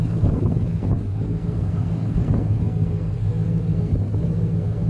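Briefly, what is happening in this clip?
Steady low hum of an engine running, with wind noise on the microphone.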